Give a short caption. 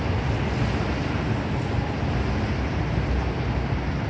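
Steady city traffic noise: cars and motor scooters running on a busy street, a continuous rumble with no single vehicle standing out.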